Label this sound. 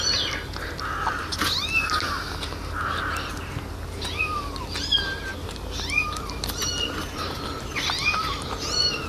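kitten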